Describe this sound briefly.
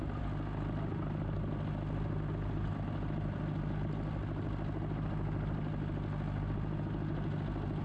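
Landini Trekker 85 crawler tractor's Perkins diesel engine running steadily under load while it pulls a field roller.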